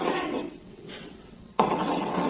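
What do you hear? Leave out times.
Steel spoon stirring and scraping melting sugar in an aluminium kadai, sugar being cooked down to caramel. A few sharp clinks of the spoon against the pan.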